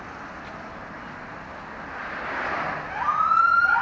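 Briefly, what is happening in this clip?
A siren.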